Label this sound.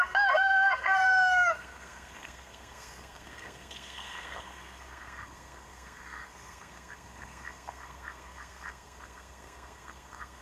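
rooster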